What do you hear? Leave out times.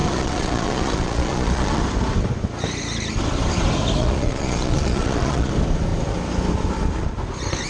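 Go-kart engine running hard, its pitch rising and falling as the kart accelerates and slows through the corners, heard from a camera mounted on the kart.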